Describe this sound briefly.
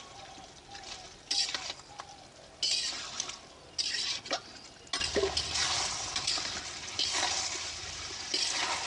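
A spatula scraping and stirring goat meat and fried potatoes in an iron kadai.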